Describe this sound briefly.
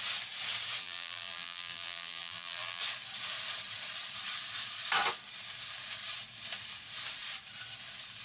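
Diced chicken frying with a steady sizzle in a non-stick frying pan on a portable gas stove while the pan is shaken and tossed.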